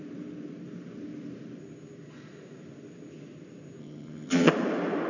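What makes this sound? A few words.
bow and arrow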